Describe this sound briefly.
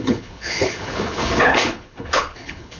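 Irregular knocks and rustling of someone moving about and handling things in a small room.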